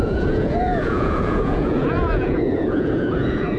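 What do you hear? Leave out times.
Launched steel roller coaster train rumbling along its track and up a vertical spike, with wind on the microphone. Riders' voices cry out and exclaim over the rumble.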